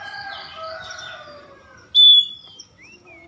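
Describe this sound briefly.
Oriental magpie-robin singing.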